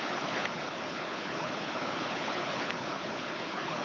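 Shallow mountain river rapids rushing over and around boulders: a steady, even rush of white water.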